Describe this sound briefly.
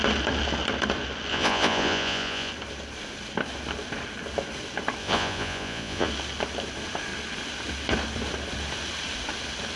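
Fireworks and firecrackers going off in many places.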